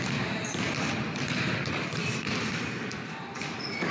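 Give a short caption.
Basketballs bouncing on a hardwood gym floor: irregular, overlapping thuds from several balls at once, echoing in the large hall, with a few short high squeaks.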